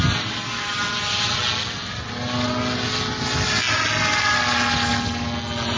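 SAB Goblin 380 electric radio-controlled helicopter in flight: a whine from its motor and rotor blades that bends up and down in pitch as it manoeuvres, loudest about three and a half seconds in.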